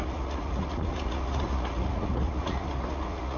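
Steady low rumble of a ship under way, with wind buffeting the microphone on the open deck and a couple of short thumps about a half and two seconds in.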